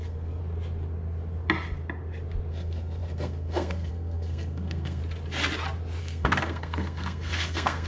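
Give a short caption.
Hand chisel paring wooden guitar-top braces.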